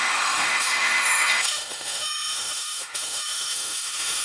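AC TIG welding arc on cast aluminium, a steady hissing buzz as filler is built up over a crack. The buzz dips briefly twice.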